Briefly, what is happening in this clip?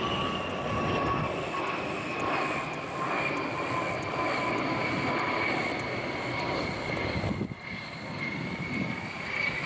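A-10 Thunderbolt II's TF34 turbofan engines whining as the jet flies low past, the whine sliding slowly down in pitch.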